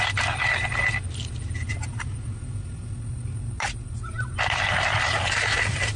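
Hand-cranked stainless-steel coffee grinder grinding beans, a dense gritty scraping that stops about a second in. A sharp metallic click follows in the middle, then a similar grinding scrape for about a second and a half near the end.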